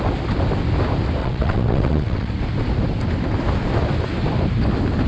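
Wind buffeting the microphone of a camera on a planing windsurf rig, a heavy low rumble, with water hissing and splashing past the board.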